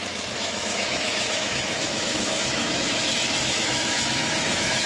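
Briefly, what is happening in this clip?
Amtrak diesel locomotive hauling double-deck passenger cars as it approaches and passes: engine running and wheels on the rails, growing steadily louder.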